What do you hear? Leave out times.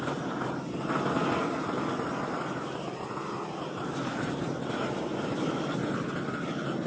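Propane torch burner running with a steady rushing flame noise while it heats a steel weld seam.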